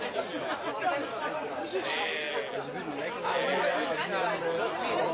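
Background chatter of many people talking at once around café tables, fairly quiet, cutting off abruptly near the end.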